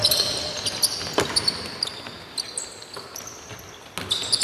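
Basketball being dribbled on a hardwood court, with sneakers squeaking on the floor. One bounce about one and a half seconds in is the loudest.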